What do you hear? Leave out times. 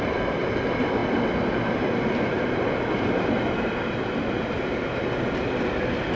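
Container freight train's wagons rolling past: a steady rumble and rattle of wheels on the rails.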